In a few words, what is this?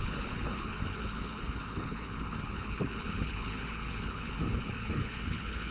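bulldozer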